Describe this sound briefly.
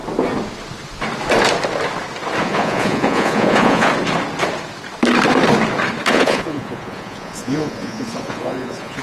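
Hollow plastic stadium seats clattering and knocking as they are tossed one after another onto a pile, in loud, irregular bursts.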